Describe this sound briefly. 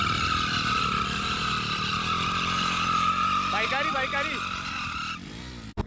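Motorcycle burnout: the engine is held at steady high revs while the spinning rear tyre squeals.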